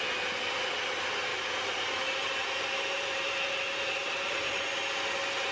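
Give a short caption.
Hamilton Beach electric hand mixer running steadily with a constant whine, its beaters whipping instant coffee, sugar and hot water in a plastic bowl. The mixture is still thin, at the early stage of beating before it thickens into foam.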